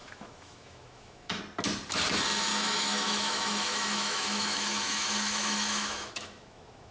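Small cordless electric screwdriver running steadily for about four seconds, backing off an 8 mm nut. A few clicks just before the motor starts.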